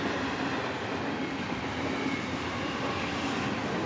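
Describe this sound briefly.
A Florida East Coast intermodal freight train rolling steadily past, its wheels running on the rails without a break.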